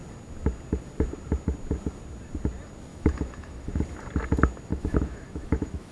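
Irregular soft thuds and rustling close to the microphone: footsteps and kit moving as a player walks, with a short burst of brushing about four seconds in.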